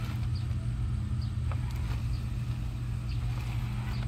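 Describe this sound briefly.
LawnMaster OcuMow robot lawn mower running, a steady low electric hum from its motors as it drives and turns in the grass.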